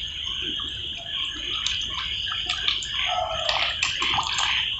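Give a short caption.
Domestic ducks dabbling in shallow muddy water: many small splashes and quick bill clicks as they sift the water, over a steady high-pitched background drone.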